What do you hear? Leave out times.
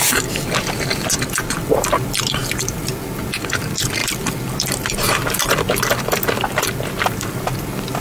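Close-miked eating sounds: chewing, with several loud slurps of zhajiang (black bean sauce) noodles.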